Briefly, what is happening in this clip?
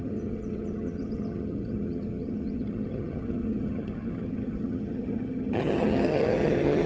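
Motorboat outboard engine.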